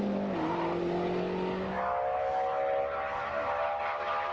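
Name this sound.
car engine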